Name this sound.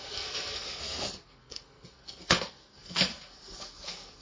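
cardboard box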